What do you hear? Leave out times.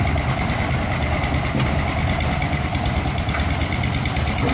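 A concrete mixer's engine running steadily with a fast, even beat.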